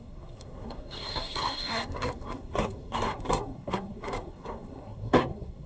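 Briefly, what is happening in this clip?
Metal clicking and scraping as a steel steering tie rod is worked into a riding-mower front spindle.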